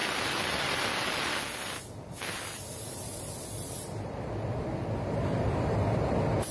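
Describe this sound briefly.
Gravity-feed paint spray gun hissing as it sprays base coat at low air pressure.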